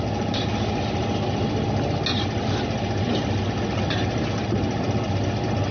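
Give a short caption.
A metal utensil stirring in a large wok on a gas stove.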